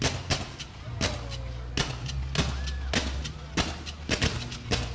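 Aerial fireworks shells bursting in quick succession: about a dozen sharp bangs, coming closer together near the end, over a steady low rumble.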